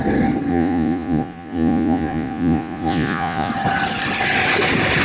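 Phrozen Arco 3D printer running, with a steady thin whine over low fan noise. A rushing noise grows louder through the second half.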